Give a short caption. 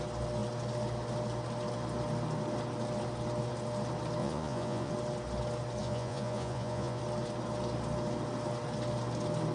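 GE GTW465ASN1WW top-load washing machine running with its basket turning: a steady motor hum with a few constant tones over a continuous rush of water.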